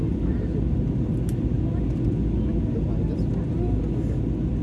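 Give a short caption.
Steady jet airliner cabin noise heard from a window seat on descent: a loud, even low rush of air and engines, with faint voices murmuring under it.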